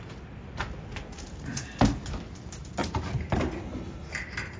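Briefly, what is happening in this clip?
Irregular light clicks and knocks of movement inside a wooden pigeon loft, over a low background hum.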